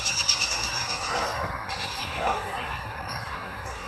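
An animal's pulsed trill, a fast run of high, even pulses that lasts about the first two seconds, with a fainter trill about three seconds in, over quiet outdoor background.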